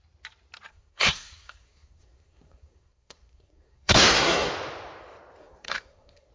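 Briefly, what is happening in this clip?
SDS Lynx 12-gauge semi-auto shotgun: metallic clicks of the gun and magazine being handled.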